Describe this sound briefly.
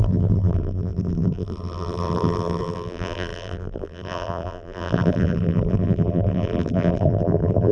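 A scuba diver's regulator heard underwater.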